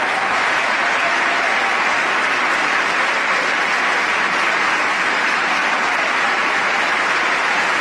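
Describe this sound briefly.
A large audience applauding steadily, a long sustained ovation.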